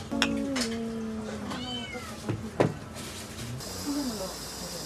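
A drawn-out vocal call, about a second and a half long, sliding slightly down in pitch, then two sharp knocks. A steady high hiss comes in near the end.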